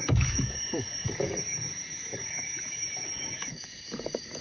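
Steady high-pitched drone of jungle insects. A single thump comes shortly after the start, and soft handling noises follow as a fish is worked out of a gill net.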